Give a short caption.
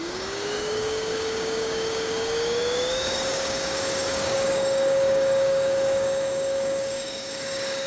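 Deerma VC20 cordless stick vacuum cleaner starting up.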